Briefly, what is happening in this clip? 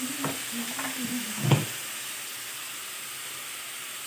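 Chicken pieces frying in oil in a pan, with a steady sizzle.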